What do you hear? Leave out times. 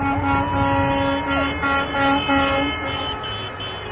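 Vehicle horns from a passing road convoy.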